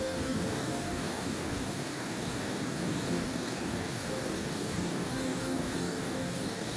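Tall waterfall and its white-water stream rushing steadily and loudly, an even roar of falling water and spray.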